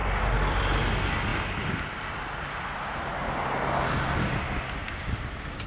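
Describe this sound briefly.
Wind and road rush on a GoPro while riding a road bike, with a motor vehicle's engine hum underneath.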